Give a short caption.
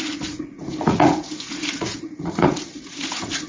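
Hands kneading raw minced meat with grated onion, rice and spices in a glass bowl: irregular wet squelching, with a few louder squelches.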